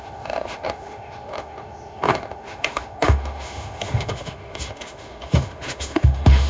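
Hands handling the cardboard box and card insert of a Munipals wooden subway-car toy: scattered taps, knocks and scraping rustles, few at first and more frequent near the end. A faint steady tone runs underneath.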